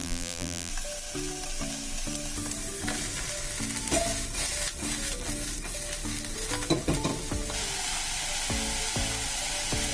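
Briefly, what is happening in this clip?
Butter, sliced onion and shiitake and shimeji mushrooms sizzling as they are sautéed in a small saucepan, with a spatula stirring and now and then clicking against the pan.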